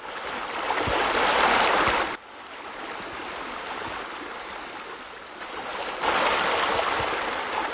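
Running, splashing water of pool fountains and water features, a steady rush. It drops abruptly about two seconds in and swells again about six seconds in, with a few soft low thuds in the loud stretches.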